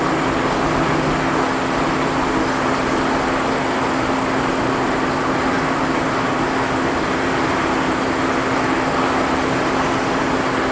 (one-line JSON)
{"title": "Levee Gatewell, Valley Park, Missouri, USA - Levee Gatewell", "date": "2020-08-27 18:35:00", "description": "Meramec Levee Gatewell. A cocktail of sound - rushing water, concrete plant hum, katydids, reflected highway traffic. The gatewell is like a cocktail shaker. Recording device microphones aimed at its strainer.", "latitude": "38.55", "longitude": "-90.48", "altitude": "133", "timezone": "America/Chicago"}